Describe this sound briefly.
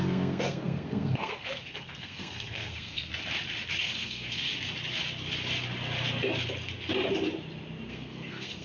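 Plastic bag of wheat flour crinkling and rustling as it is opened and handled.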